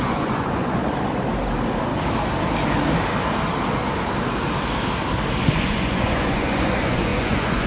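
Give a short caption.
Road traffic on a multi-lane road: a steady wash of tyre and engine noise.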